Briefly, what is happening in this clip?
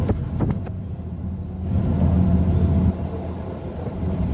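A vehicle's engine drones steadily, heard from inside the cabin while driving.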